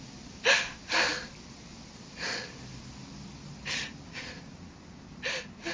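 A person's quiet, ragged breathing: a series of short gasping breaths, several in quick pairs, one or two with a slight catch of the voice, in the shaken aftermath of a violent struggle.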